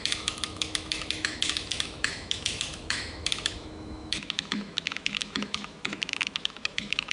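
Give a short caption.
Fast, continuous typing on a Loong60 60% mechanical keyboard fitted with GMK Rainy Day keycaps: a dense stream of keystrokes with only brief gaps.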